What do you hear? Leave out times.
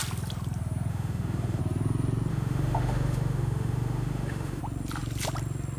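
Muddy puddle water splashing and sloshing as a barefoot child wades and stirs it.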